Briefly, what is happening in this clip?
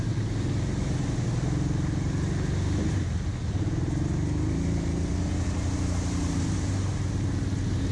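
Kawasaki KVF 750 Brute Force ATV's V-twin engine pulling at low speed through a muddy trail, its pitch rising and falling as the throttle is worked on and off.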